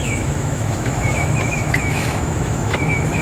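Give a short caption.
Outdoor background of insects: a steady high-pitched drone with many short repeated chirps, over a low steady hum, with a few faint clicks.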